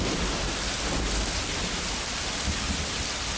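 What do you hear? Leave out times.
Steady rain falling.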